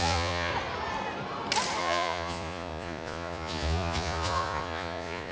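Kendo bouts in a gymnasium: several sharp cracks and thuds as bamboo shinai strike armour and feet stamp on the wooden floor, mixed with shouting voices.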